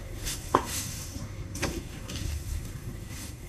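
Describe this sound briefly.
Spatula scraping and knocking against a stainless-steel wok as thin crepes are turned and pressed, with a faint sizzle of frying underneath. There are several separate scrapes.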